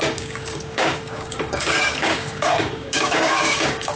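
A metal spoon stirring a thick mutton paya curry in a cooking pot, scraping and clinking against the pot several times in an uneven rhythm.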